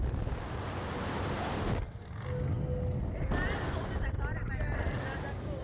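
Wind buffeting the microphone of a camera mounted on a Slingshot ride capsule as it swings through the air: a heavy, steady rush with a brief dip about two seconds in.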